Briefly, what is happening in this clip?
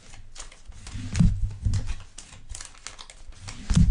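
Thin plastic card sleeves crinkling and rustling as trading cards are slid into them.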